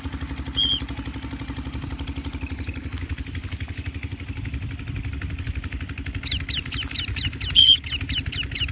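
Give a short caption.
An engine runs steadily with a low, even drone.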